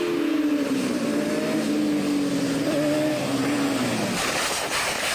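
Sport motorcycle engines running at high revs, their pitch falling slowly as the bikes go past. The engine note drops away about four seconds in, leaving a hiss.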